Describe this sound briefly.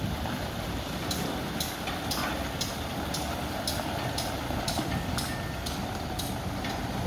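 Diesel engine of a loaded dump truck running as it pulls away and drives off, with many sharp metallic rattles and knocks from the body and load over the rough ground.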